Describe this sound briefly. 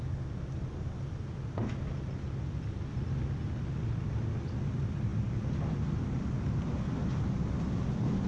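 Galloping Goose #5 rail bus approaching and passing on narrow-gauge track, its engine running steadily and growing louder as it nears. It gives short toots of its horn.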